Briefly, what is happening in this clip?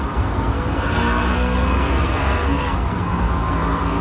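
A steady low rumble of outdoor background noise.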